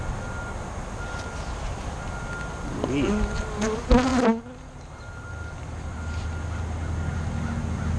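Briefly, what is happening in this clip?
Saskatraz honey bees buzzing around an opened hive, with bees flying close to the microphone so the hum rises and falls.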